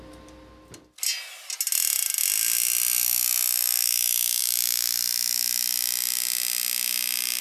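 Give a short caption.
Corded electric jackhammer fitted with a homemade shovel-blade bit, running and driving the blade into lawn turf.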